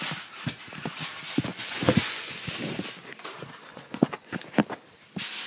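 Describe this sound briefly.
A jumble of irregular clicks, knocks and rustles from moving about a kitchen and fetching a roll of tin foil.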